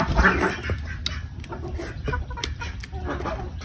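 Chickens clucking close by, most in the first second, followed by a few faint sharp clicks.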